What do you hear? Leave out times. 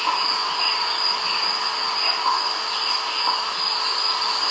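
Crickets chirring in one continuous high trill that holds steady throughout.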